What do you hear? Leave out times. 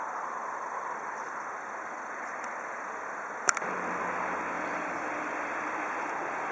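Distant diesel freight train approaching: a steady low rumble that slowly grows louder.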